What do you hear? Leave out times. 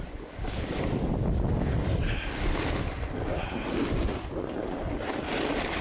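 Wind buffeting the microphone during a fast downhill run, mixed with the hiss and scrape of edges carving packed snow.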